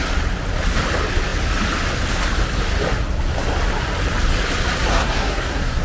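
Steady wind rumbling on the microphone over small sea waves washing gently onto a sandy beach.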